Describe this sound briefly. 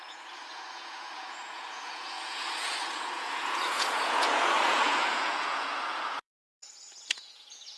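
A car approaching and passing close by.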